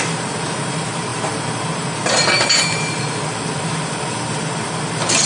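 Steel pieces and a hand tool clinking and scraping against each other: a sharp clink at the start, a longer scraping, ringing cluster about halfway through, and a short scrape near the end, over a steady low hum.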